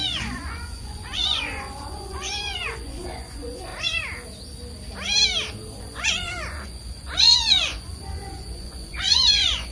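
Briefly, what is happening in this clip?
A very young black kitten meows over and over.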